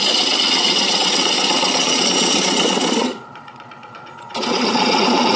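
Wood lathe turning while a bowl gouge cuts into the base of a spinning bowl blank, making a fast rhythmic rasping chatter as the shavings peel off. The cut is shaping a tenon for a chuck. The cutting stops about three seconds in, leaving only a faint hum, and starts again about a second later.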